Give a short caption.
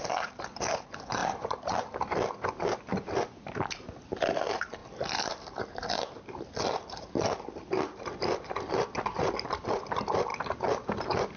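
Close-miked crunching and chewing of crisp food: many quick, sharp crunches in rapid succession as a person bites and chews with the mouth close to the microphone.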